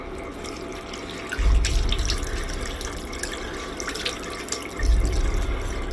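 Water running from a bathroom washbasin tap, with scattered splashes and drips as someone washes at the sink. Two deep low booms, the loudest sounds, come about one and a half and five seconds in.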